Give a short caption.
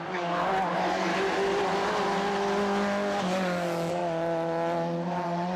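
Several rally cars in turn, each revving hard through a corner, the engine pitch climbing and dropping with throttle and gear changes, with tyre squeal as they slide.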